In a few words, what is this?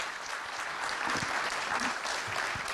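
applause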